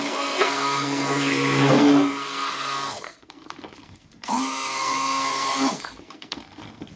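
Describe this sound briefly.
Electric stick blender run in three pulses in a plastic jug of soap batter, mixing in colorant.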